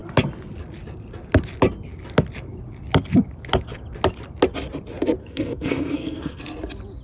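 A knife cutting down through a set jellied-meat aspic, its blade clicking sharply against the plate beneath again and again, then scraping and rubbing for a second or two near the end.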